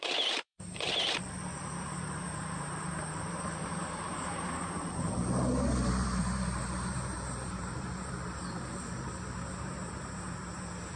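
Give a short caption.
Three camera-shutter clicks open it, the loudest sounds here.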